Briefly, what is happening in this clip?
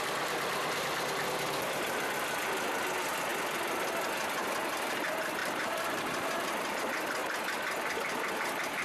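Deutz D25.2 tractor's air-cooled two-cylinder diesel engine running steadily while the tractor drives along.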